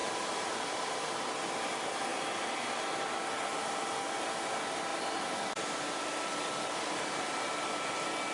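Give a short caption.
Collet & Engelhard BFfb 130 NU table-type boring mill running: a loud, steady mechanical whir with several steady whining tones over it.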